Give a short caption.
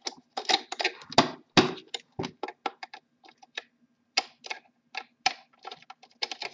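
Small screwdriver turning screws out of a cheap plastic slow juicer's housing: many irregular light clicks and ticks of the driver in the screw heads and the plastic being handled. A faint steady hum runs underneath.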